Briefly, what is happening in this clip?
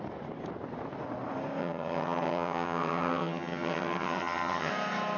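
Dirt-track race car driving past.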